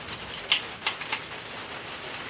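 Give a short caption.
Parts and packing being handled in a cardboard box: scattered clicks and knocks.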